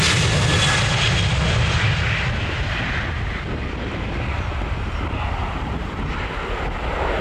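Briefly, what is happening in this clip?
Two Boeing 737 airliners taking off in turn, their engines at take-off thrust.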